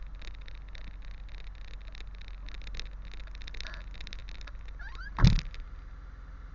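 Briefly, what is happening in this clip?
Heavy truck's diesel engine running at low revs while a B-double is reversed, heard from a camera on the side of the cab.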